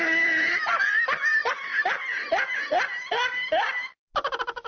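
Laughter right after a joke's punchline: a run of high-pitched giggles, stopping about four seconds in. Near the end a brief steady buzzing tone starts.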